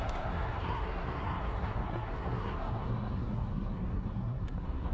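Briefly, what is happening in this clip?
Steady wind and road noise of a bicycle ride beside city car traffic.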